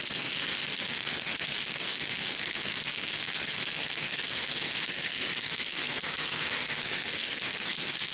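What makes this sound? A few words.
rain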